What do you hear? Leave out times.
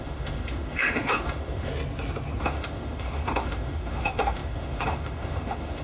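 Light clicks and knocks of a small face-cream jar and its lid being handled and set down on a bathroom counter.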